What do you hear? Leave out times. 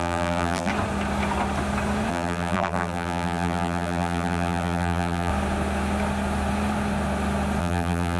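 Volvo EC210BLC excavator's six-cylinder diesel engine running steadily under digging load, its pitch shifting slightly as the hydraulics work. A few sharp knocks of metal and earth come through.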